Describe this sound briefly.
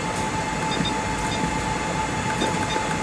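Steady background hiss with a constant faint tone, broken by faint short high beeps from the ACTAtek terminal's keypad as keys are pressed.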